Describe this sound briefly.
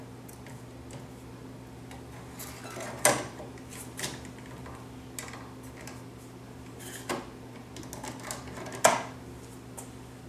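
Scattered clicks and light metallic knocks from the Wixey WR510 readout's sliding gauge and its tension spring being handled and hooked back into place.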